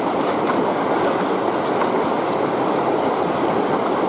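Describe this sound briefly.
Steady rushing of a river flowing.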